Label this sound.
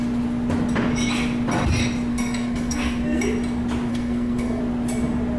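microwave oven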